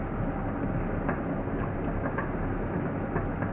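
Stainless steel pot of water heating on the hob around glass jars of stock: a steady low rushing noise with faint ticks now and then, as the water comes up towards a simmer.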